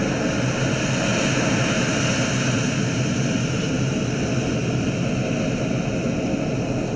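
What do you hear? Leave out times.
Surf washing up a sandy beach, a steady rushing hiss that swells and eases.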